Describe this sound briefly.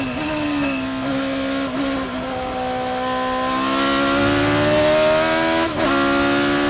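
Lotus 87B Formula 1 car's 3-litre Cosworth V8, heard onboard at full throttle.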